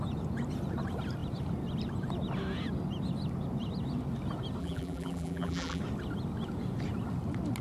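Tufted duck ducklings peeping: many short, high calls scattered throughout, with a couple of louder calls in between.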